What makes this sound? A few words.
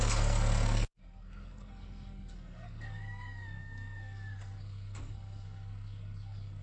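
vehicle engine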